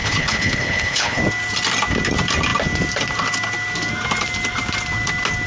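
Irregular metallic clicks and clinks of a hand wrench working the two bolts of a C5 Corvette's exhaust mount.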